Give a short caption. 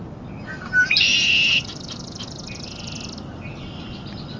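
Small birds in a marsh calling over and over with short high notes.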